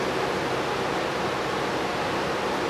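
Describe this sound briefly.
Steady rushing noise with a faint underlying hum.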